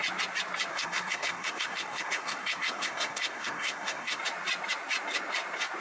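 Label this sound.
knife strop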